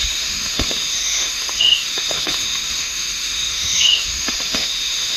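Night-time insect chorus: crickets keep up a steady high buzzing. A short chirp repeats about every two seconds, with scattered light clicks between.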